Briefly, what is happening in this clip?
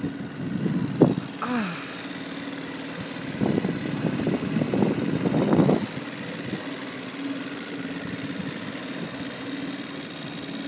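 A small boat's engine running steadily, a constant hum throughout.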